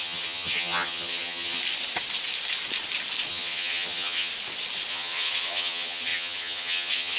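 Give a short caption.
Waterfall spilling over a sandstone recess cave, its falling water making a steady high hiss.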